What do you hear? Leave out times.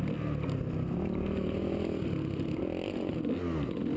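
Dirt bike engine revving up and dropping back again and again as the bike pulls away and is ridden along a dirt trail through the gears.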